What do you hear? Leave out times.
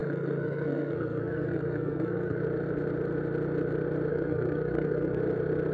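Motorcycle engine running steadily under way.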